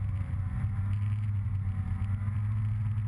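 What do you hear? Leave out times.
Snowmobile engine running at speed along a groomed trail, a steady drone whose pitch rises and falls several times.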